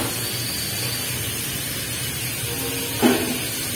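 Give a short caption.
Papads frying in oil in a steel wok, sizzling steadily.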